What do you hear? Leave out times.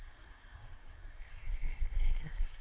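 Outdoor countryside ambience.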